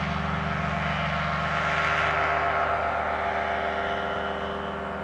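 Quad City Challenger II ultralight's engine and propeller running steadily as it lifts off and climbs past, loudest about two seconds in, then fading as it flies away.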